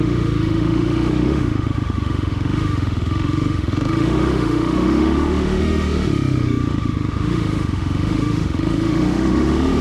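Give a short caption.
Kawasaki KLX300R's single-cylinder four-stroke engine being ridden hard.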